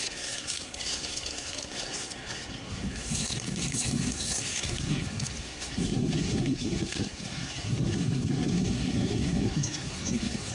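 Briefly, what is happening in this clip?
Paper apple bag crinkling and rustling on the branch as hands work it loose, with scattered sharp crackles.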